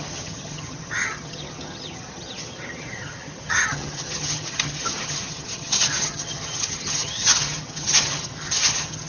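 Hands crumbling lumps of compacted dry sand over loose sand: gritty crunching and sand pouring down. It comes in repeated bursts that grow dense and louder from about five and a half seconds in.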